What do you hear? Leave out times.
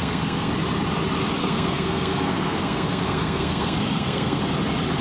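Helicopter in flight heard from inside the cabin: a loud, steady drone of engine and rotor with a constant hum.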